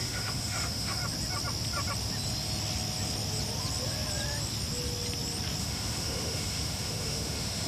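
Outdoor field sound: a steady low rumble of wind on the microphone under a constant high thin whine, with short bird chirps in the first two seconds and a few brief calls in the second half.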